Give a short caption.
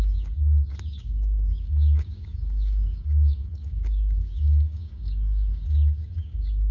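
Guinea pig nibbling a raw carrot.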